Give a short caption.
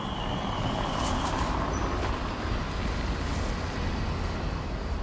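Road traffic rumbling steadily.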